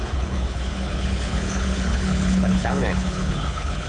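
Honda Vario 125 scooter's single-cylinder engine idling steadily, a low even hum.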